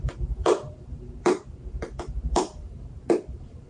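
Irregular sharp clicks at a computer, about ten in four seconds with five louder ones, as the next video is searched for; a faint low hum lies under them.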